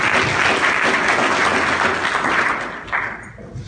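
Audience applauding, a dense patter of many hands clapping that dies away after about three seconds.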